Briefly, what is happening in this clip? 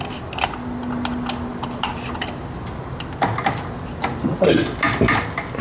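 Small, irregular metal clicks and taps from hand tools and parts being handled on a motorcycle's open primary drive.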